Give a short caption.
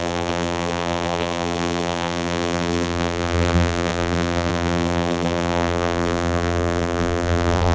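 Ocean surf breaking and washing up the beach, a steady rush, with gusts of wind buffeting the microphone several times.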